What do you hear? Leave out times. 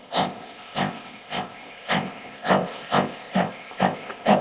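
BR Standard Class 5 steam locomotive 73096 getting under way: its exhaust beats start slow and single.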